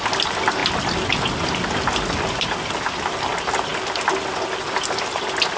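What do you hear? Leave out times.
Steady rain falling, with many separate drops striking nearby surfaces in quick, uneven clicks over a constant hiss.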